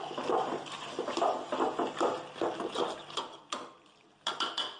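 A metal spoon scraping and clinking against a metal cooking pot as chunks of masala-coated chicken are stirred and turned, about two strokes a second. The strokes fade out near the end, followed by a few quick sharp clinks.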